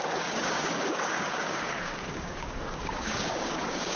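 Steady rushing noise of wind and sea water around a small fishing boat.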